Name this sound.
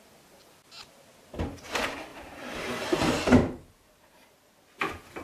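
drawer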